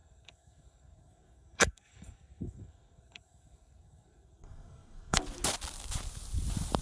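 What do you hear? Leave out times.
Sharp cracks of a pellet air rifle being fired.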